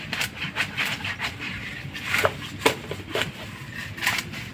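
Dry leaves and twigs rustling and crackling in dense undergrowth, with irregular sharp snaps, two of them louder about two and two and a half seconds in.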